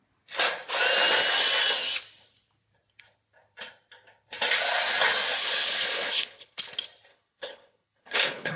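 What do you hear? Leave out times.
Cordless power tool working the sheet-steel end of a box gutter.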